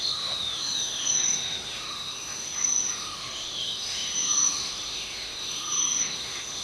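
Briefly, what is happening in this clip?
Forest ambience of crickets and birds.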